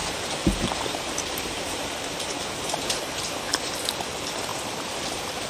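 Dog chewing and crunching food from a wooden bowl: scattered soft clicks and a low thump just under half a second in, over a steady rain-like hiss.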